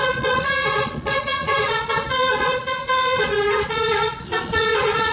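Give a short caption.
Bus Basuri 'telolet' multi-tone air horn playing a rapid tune of short, changing notes, over engine and road noise.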